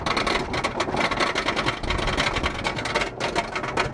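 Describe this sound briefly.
Wooden roller coaster train climbing the chain lift hill: a steady, dense clatter of rapid clicks and rattling from the lift chain and the train's anti-rollback dogs.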